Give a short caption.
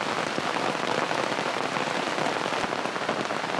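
Steady rain falling, with scattered individual drops tapping.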